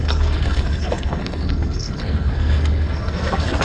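Steady low rumble with seawater washing against rocks and a few faint clicks.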